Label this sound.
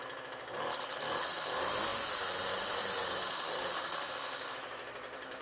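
string trimmer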